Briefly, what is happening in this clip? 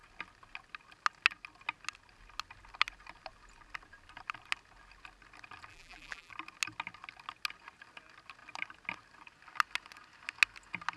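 Rain pelting a vehicle's windshield and body from inside the cab: a steady patter of sharp, irregular ticks of drops striking the glass and metal.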